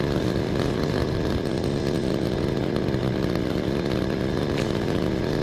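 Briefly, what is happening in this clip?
Handheld power pruning tool running steadily, its motor held at an even pitch while cutting back an overgrown shrub.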